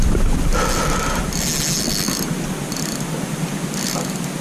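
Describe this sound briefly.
Fishing reel buzzing and clicking in several short bursts while a freshly hooked fish is played on a bent rod, the drag giving line or the reel being cranked.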